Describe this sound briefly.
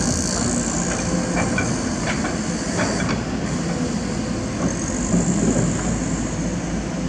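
Heavy diesel engines of a Kobelco SK200 excavator and dump trucks running steadily.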